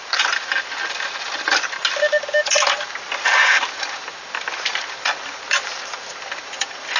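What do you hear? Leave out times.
Scattered clicks, taps and light metallic rattles of hands working at the front panel of a Telwin Maxmig 150/1 Turbo MIG welder, getting its control board out.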